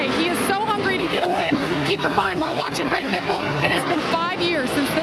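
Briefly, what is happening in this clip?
Broadcast speech throughout: a reporter talking over the steady drone of stock cars running on the track.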